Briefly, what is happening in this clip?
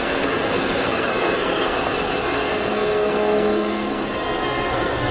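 Ship's engine room machinery running: a loud steady mechanical drone with whining tones that come and go.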